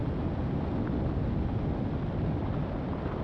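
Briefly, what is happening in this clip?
Wind buffeting the microphone of a camera on a flying paraglider, a loud rush that gets heavier and lower at times. Over it, in several stretches, a variometer beeps in short, evenly spaced beeps at one pitch, its signal that the glider is climbing.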